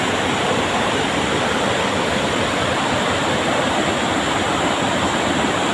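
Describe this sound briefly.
Steady rushing of a shallow river pouring over rocky rapids.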